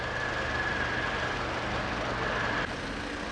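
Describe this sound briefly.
Steady street noise of running vehicle engines and traffic.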